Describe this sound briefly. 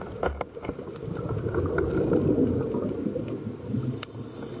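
Underwater sound of a scuba diver breathing through a regulator.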